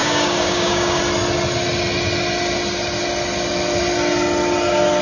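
Spindle of an ALCA 2030-3S CNC router running as it routes a melamine-faced panel: a steady whine of several held tones over a steady noise.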